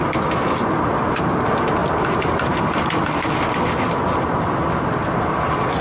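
Light plastic clicks and taps from an evaporative canister purge solenoid and its hoses being handled and pushed back onto their mounting bracket, about a dozen small clicks over the first four seconds, over a steady background hiss.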